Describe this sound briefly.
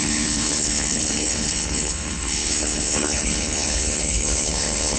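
Mast Archer rotary pen tattoo machine running with a steady motor hum while its ballpoint pen cartridge draws a line on paper.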